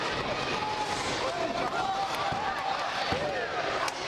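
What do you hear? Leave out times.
Arena crowd shouting and cheering, many voices at once and no single speaker.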